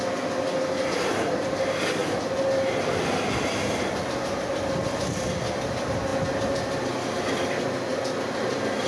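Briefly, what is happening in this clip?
A machine running steadily in a woodworking shop, with a constant mid-pitched whine over a rough mechanical rattle and a few faint clatters.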